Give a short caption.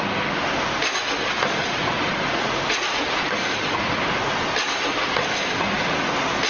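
Water rushing over a small river weir, a steady even noise.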